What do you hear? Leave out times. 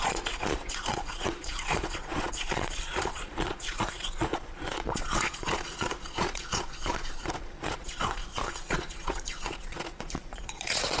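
Close-miked biting and chewing of frozen yellow ice discs: a dense run of sharp crunches and crackles.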